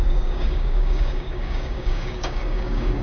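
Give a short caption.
Y-train diesel railcar under way, its engine running steadily with wheels clicking over the rails.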